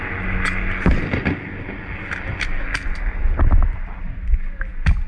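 Sharp pops of airsoft gunfire: a few scattered shots, then a quick irregular run of them near the end.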